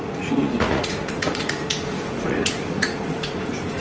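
A scatter of short, sharp clicks and taps from small parts being handled while twisted-pair cable is worked by hand, the loudest about a second in, with a few spoken words over them.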